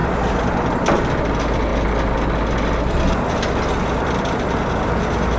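Boat engine running steadily with a low drone, and a single sharp knock about a second in.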